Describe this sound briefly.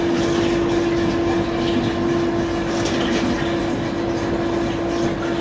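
Aquarium pump running with a steady hum, over a wash of moving water.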